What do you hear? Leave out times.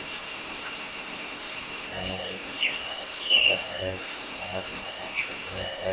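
Steady high-pitched drone of an insect chorus. Over it come two sharp short chirps.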